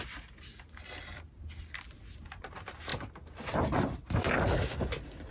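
Paper rustling and being peeled off an inked linocut block, the tacky ink giving a crackly, tearing sound, loudest and longest about three and a half to four and a half seconds in.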